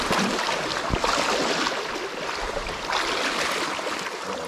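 Water of a shallow trout river running steadily over its bed, a continuous rushing that swells and eases a few times.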